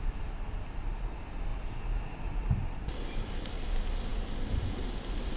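Beef burgers sizzling on the wire grill of a charcoal barbecue: a steady hiss that becomes brighter and fuller about two and a half seconds in, with a few faint ticks.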